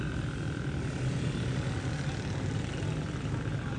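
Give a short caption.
Street traffic, mainly motorcycle engines running past close by, as a steady low-pitched noise.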